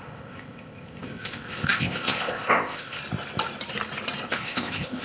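A wire whisk stirring in a stainless steel pot, with quick irregular metal clicks and scrapes that start about one and a half seconds in, as pudding powder dissolved in apple juice and wine is whisked into the hot liquid.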